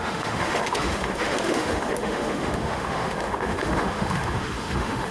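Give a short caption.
Wind buffeting the microphone of a moving bicycle, over a rumble of tyres on the road.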